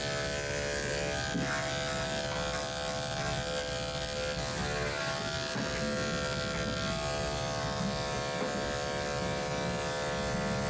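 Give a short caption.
Electric dog grooming clippers running with a steady hum as they cut through a dog's long coat.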